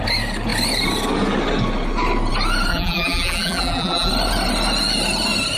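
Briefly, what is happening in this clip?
Electric RC car motor whining, its pitch rising and falling with the throttle, over a noisy rush of tyres and drivetrain.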